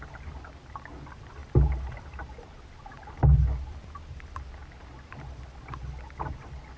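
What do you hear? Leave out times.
Kayak paddle strokes.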